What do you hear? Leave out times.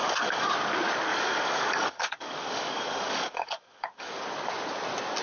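A few sharp clicks and small knocks from a water bottle being handled as its cap is screwed back on.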